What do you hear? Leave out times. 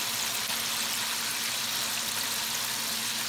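Battered pieces frying in a pot of hot oil over an outdoor burner: a steady sizzling hiss, with a steady low hum underneath.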